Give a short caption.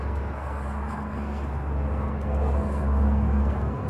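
Low rumble of a motor vehicle's engine nearby.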